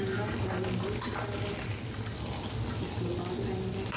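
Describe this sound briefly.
Eggs frying in oil on a hot flat griddle (tawa).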